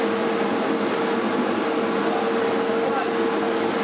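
Plastic recycling plant machinery running steadily: a loud, even mechanical noise with a constant hum that neither starts nor stops.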